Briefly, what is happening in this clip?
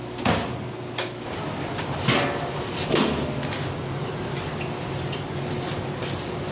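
Large metal cooking pots knocking and clanking against a steel basin and counter.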